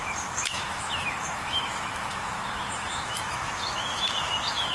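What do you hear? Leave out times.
Birds chirping and singing in short repeated phrases over a steady outdoor hiss.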